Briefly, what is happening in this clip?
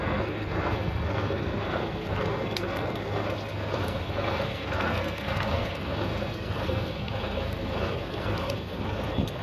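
John Deere 4240S tractor's six-cylinder diesel engine running steadily under load while pulling a mounted plough through the soil.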